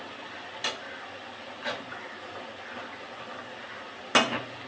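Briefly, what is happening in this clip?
A steel spoon knocking against a blackened kadhai while stirring curry: three sharp clinks.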